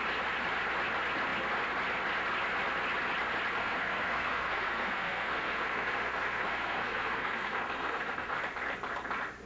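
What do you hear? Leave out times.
Audience applauding.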